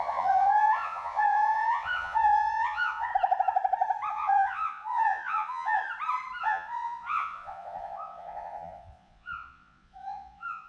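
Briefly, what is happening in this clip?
Gibbons singing.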